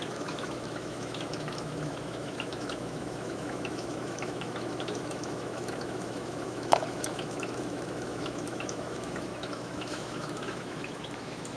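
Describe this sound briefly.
Aquarium water trickling and splashing steadily.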